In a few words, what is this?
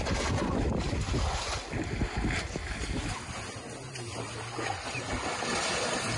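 wind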